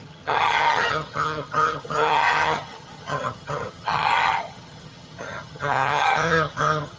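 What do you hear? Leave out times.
Domestic geese honking.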